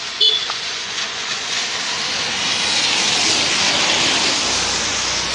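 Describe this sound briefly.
Road traffic noise: a vehicle's tyres hiss on the wet road, swelling steadily as it approaches.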